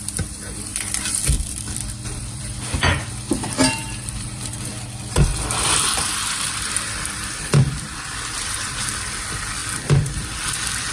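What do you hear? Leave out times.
Food frying in a pan with a steady sizzle, while a cooking utensil knocks and scrapes against the pan at irregular intervals.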